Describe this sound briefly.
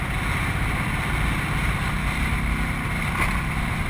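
Motor vehicle engine running while driving slowly along a street.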